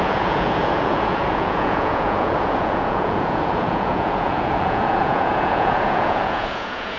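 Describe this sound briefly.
Korean Air Airbus A330-300's twin turbofan engines at takeoff thrust.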